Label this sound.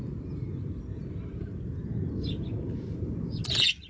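coffee maker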